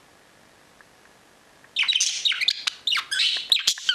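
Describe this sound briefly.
Budgerigar chattering and warbling in bursts of fast high chirps, with quiet gaps between them.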